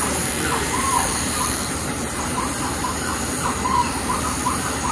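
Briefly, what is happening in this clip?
Electric dog grooming clipper running steadily as it trims hair along a Scottish Terrier's ear.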